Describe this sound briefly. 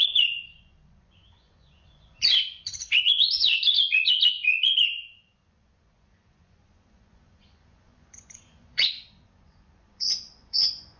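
Orange-headed thrush (anis merah) singing in separate phrases.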